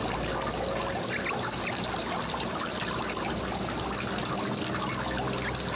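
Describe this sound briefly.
Steady rushing background noise, with scattered small ticks and taps from house finches pecking among sunflower seeds on a porch floor.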